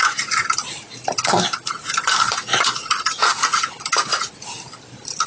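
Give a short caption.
Utility knife blade scraping and prying inside the opened plastic case of a small lead-acid battery, working its contents loose: irregular scrapes and clicks with short pauses.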